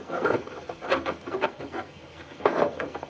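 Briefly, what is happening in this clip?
A large 3D-printed PLA helmet being handled: several short, irregular rubbing and knocking sounds of plastic.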